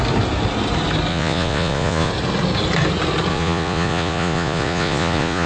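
ES250 robot vacuum cleaner running steadily as it cleans a tiled floor, its motor and brushes giving a steady whir, with a few light clicks, the sharpest about one and a half seconds in.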